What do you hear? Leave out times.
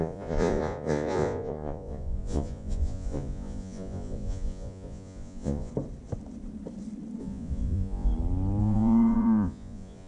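A calf bawling.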